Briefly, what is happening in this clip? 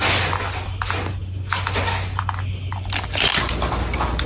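Plastic packaging crinkling and tearing by hand.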